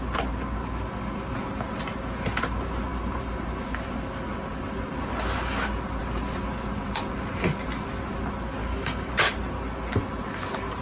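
Small knife slicing and scraping along the tape and seams of a cardboard record mailer, with scattered scrapes and clicks of the cardboard and one sharper click late on. A steady low hum lies underneath.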